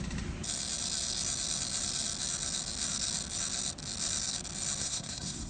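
Small motor of a c. 1900 silver-plated automaton match safe whirring with a steady high-pitched buzz. It starts about half a second in, after a sharp click, and stops shortly before the end. The motor runs but the figures don't move: the mechanism needs adjustment.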